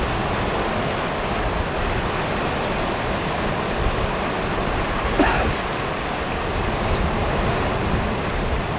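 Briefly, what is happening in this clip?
Choppy sea waves washing steadily against a rocky shore, with occasional low rumbles of wind on the microphone.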